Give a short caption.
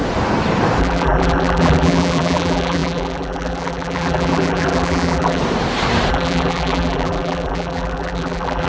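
Ocean surf.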